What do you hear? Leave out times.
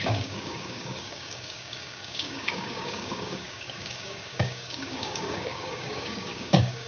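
A bathroom tap running steadily into the sink.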